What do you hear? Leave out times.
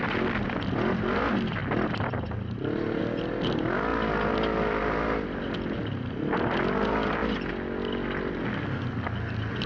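Onboard sound of an open 1000-class UTV's engine at race pace on a wooded dirt trail.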